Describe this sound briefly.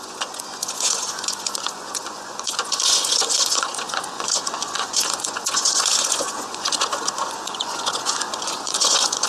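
Finches, European greenfinches among them, feeding at a mesh seed bag.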